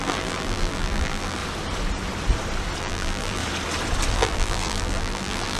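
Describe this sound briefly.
Steady seashore ambience: a constant low rumble under an even hiss of moving water, with a few faint ticks.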